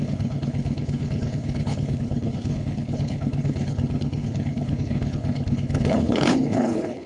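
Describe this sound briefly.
Harley-Davidson V-twin with a D&D Billet Cat exhaust and Andrews 460 cam idling about two minutes after a cold start.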